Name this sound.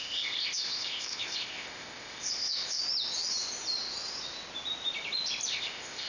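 songbird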